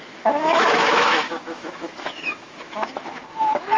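Domestic hens clucking, with one louder, harsher squawk about a second in and a few short clucks near the end.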